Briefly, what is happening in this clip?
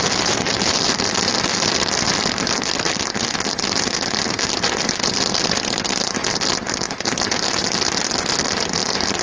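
Silver glittering garden fountain firework: a faint hiss.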